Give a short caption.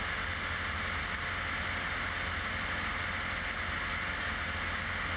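Propeller aircraft engine running steadily in flight, with a deep hum under a broad rush of wind and propeller noise. The sound holds unchanged throughout.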